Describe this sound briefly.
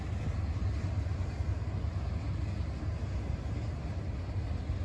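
Double-stack container train of well cars rolling past, a steady low rumble of wheels on rail.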